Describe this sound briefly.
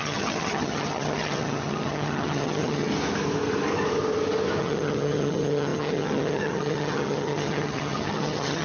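Scrap metal clanking and scraping as a heavy truck is loaded, over heavy machinery running.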